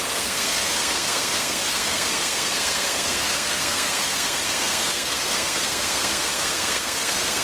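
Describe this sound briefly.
Waterfall pouring in several streams over a mossy rock ledge into a pool: a loud, steady rush of falling water.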